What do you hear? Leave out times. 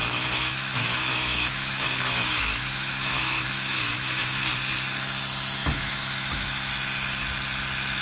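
Round-head electric toothbrush running with a steady motor hum as it scrubs loose rust off a Luger P08's steel grip frame, its pitch dipping briefly now and then.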